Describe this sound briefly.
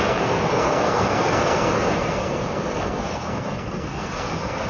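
Boeing 737-800's CFM56-7B jet engines running at taxi power, a continuous rushing jet noise that swells and eases as the airliner taxies past.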